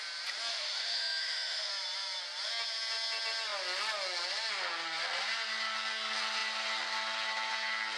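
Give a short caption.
Small handheld power saw cutting through a fiberglass part.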